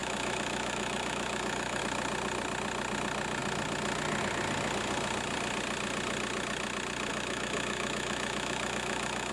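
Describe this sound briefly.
VW Golf Mk4 TDI diesel engine idling steadily, its auxiliary belt running over a newly fitted belt tensioner.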